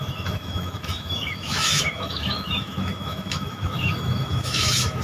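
Sheet of paper rustling and being sliced by a katana blade, heard as two short, crisp swishes about two seconds and five seconds in. Faint bird chirps sound in between.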